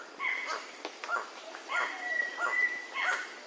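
Crimson-rumped toucanet calling, a run of short calls repeated about once a second, each falling in pitch. A thin, steady high whistle is held for about a second midway.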